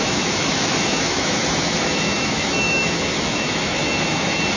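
Five-sided CNC panel drilling machine running between jobs: a steady airy hiss with a thin, constant high whine.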